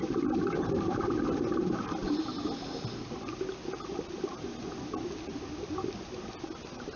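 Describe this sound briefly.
Scuba diver's regulator breathing underwater.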